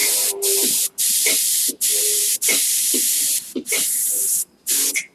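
Airbrush hissing as it sprays paint in long bursts, the trigger let off for brief breaks between them, then two short puffs near the end.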